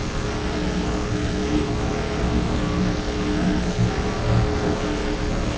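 Steady electrical mains hum with its buzzing overtones, over a constant hiss.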